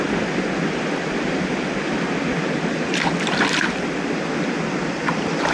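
Steady rush of creek water, with a short burst of sharp splashy sounds about three seconds in.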